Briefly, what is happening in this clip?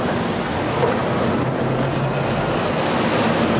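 Steady wind buffeting the microphone and sea water washing past the boat's hull, with a low boat engine hum underneath.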